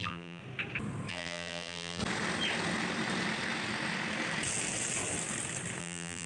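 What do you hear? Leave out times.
Moong dal paniyaram batter deep-frying in hot oil in a kadai.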